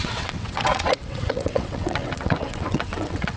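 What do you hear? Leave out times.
Wood campfire crackling under a metal grill, with scattered sharp pops.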